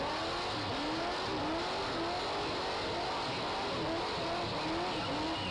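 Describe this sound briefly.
Stroker small-block V8 of a Valiant VG hardtop held at high revs through a burnout.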